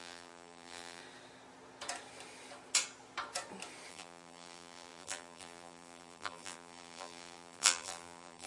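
A dozen or so sharp, irregular clicks and light metal taps from handling an AK barrel and trunnion in a press, over a faint steady hum.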